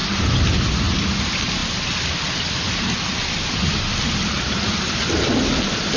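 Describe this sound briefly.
Heavy rain pouring steadily, with low rolls of thunder.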